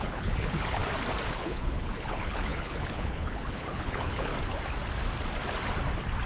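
Wind rumbling on the microphone over small lake waves lapping on a shingle shore, a steady outdoor wash with no single event standing out.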